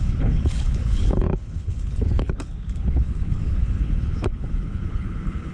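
A low rumble, strongest in the first second and a half, with a few sharp clinks as a ladle scoops soup from a metal cooking pot into plastic bowls.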